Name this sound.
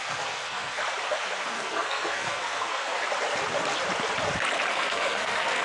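creek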